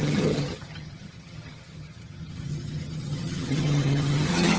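Off-road SUV's engine revving hard under load on a steep climb. The revs rise, fall off under a second in, then build again steadily from about three seconds in.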